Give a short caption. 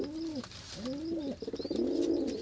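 Domestic pigeon cooing.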